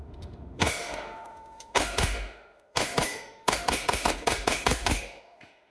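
CZ P01 9mm compact pistol firing. The first shot, about a second in, is a double-action pull, followed by a couple of spaced single shots and then a rapid string of about eight shots in under two seconds. Each report is followed by a ringing tone.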